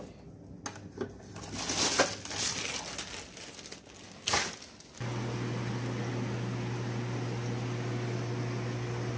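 Irregular handling noises, with a few louder bursts about two and four seconds in. Then, from about five seconds in, a steady hum and hiss of the running reef aquarium's equipment.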